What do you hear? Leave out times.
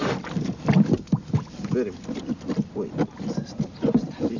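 Shovels digging into packed soil at a grave.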